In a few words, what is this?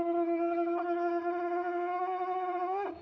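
male voice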